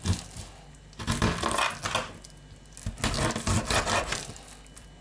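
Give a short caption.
Kitchen knife chopping and sawing a whole carp into portion pieces.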